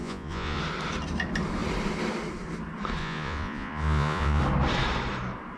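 Hands working a plastic scooter mudguard onto its fork mount, with faint scraping and rubbing of plastic, over a low rumble that swells about three and a half seconds in.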